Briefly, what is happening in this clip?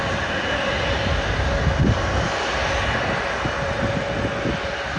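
Jet airliner engines at takeoff power, a steady rush of engine noise with a held whining tone.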